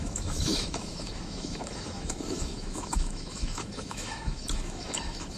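Close-up mouth sounds of a person chewing chicken and rice: scattered wet clicks and smacks over a low background, with the sharpest clicks a little after three seconds and near five seconds.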